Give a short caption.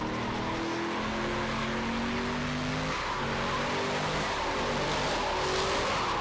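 Fifth-generation Chevrolet Camaro doing a burnout: the engine is held at high revs, its pitch stepping up and down, while the rear tires spin and squeal on asphalt.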